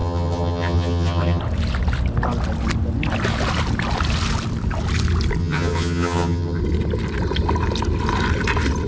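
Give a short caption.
Water sloshing and gurgling heard with the microphone in or at the water.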